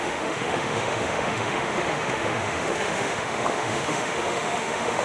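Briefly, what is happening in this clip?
A shallow river running fast over stones, a steady rushing and babbling of water heard close to its surface.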